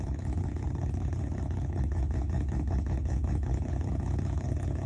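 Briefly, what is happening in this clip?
Mazda RX-7's rotary engine running steadily at low revs with a rapid, even pulse.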